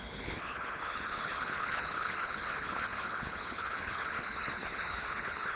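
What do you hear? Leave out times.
High-speed dental handpiece (drill) running on a molar, a steady high-pitched whine with hissing air and water spray, used to shape the endocrown restoration.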